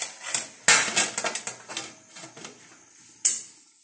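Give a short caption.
Stainless steel pot lid and pan clattering.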